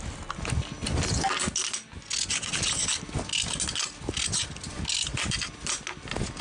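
Irregular clicks, clinks and knocks of small metal parts and wood being handled on a workbench, as V-groove bearings and a steel rule are picked up and set down on a plywood plate.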